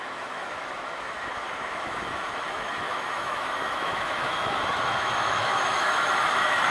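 Low-floor electric tram approaching on street-running rails and passing close by, its rolling noise growing steadily louder.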